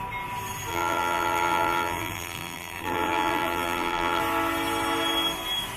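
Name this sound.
locomotive horn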